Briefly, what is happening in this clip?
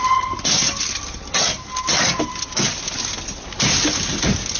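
A car's side window being smashed by repeated blows from an arm-mounted tactical shield: a series of sharp impacts as the glass cracks and shatters, with broken glass crunching between blows.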